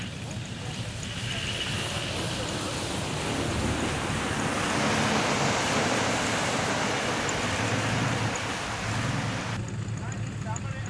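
Off-road 4x4 engine running low and steady at the water's edge, under a loud rushing noise that swells in the middle and drops away sharply about nine seconds in.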